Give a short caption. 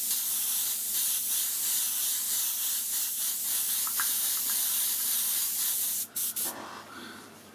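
Iwata airbrush spraying a light dusting of thinned paint.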